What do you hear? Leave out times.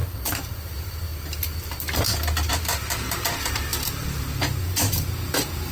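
Hands working the cable connectors off the terminals of an APC Back-UPS 600's battery and shifting the battery in its plastic case: scattered sharp clicks, scrapes and knocks.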